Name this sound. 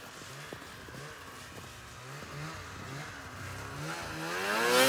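snowmobile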